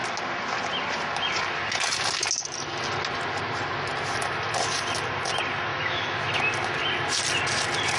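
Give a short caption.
Outdoor ambience: a steady background hiss with scattered clicks and several bursts of crisp crackling rustle.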